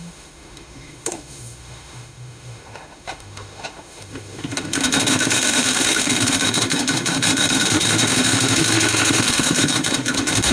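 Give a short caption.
Singer 66K sewing machine stitching through denim.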